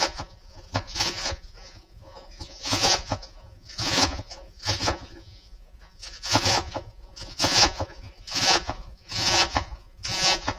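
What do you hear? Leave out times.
Kitchen knife slicing through lettuce on a chopping board.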